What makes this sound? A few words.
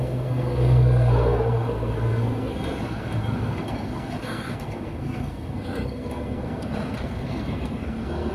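car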